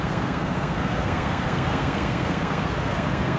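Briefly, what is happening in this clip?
Steady rushing background noise.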